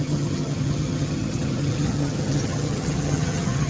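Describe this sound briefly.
Steady low rumble of outdoor background noise, like distant road traffic.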